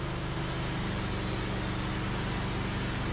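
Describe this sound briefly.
Wood-Mizer LT15 Wide band sawmill running at a steady engine speed.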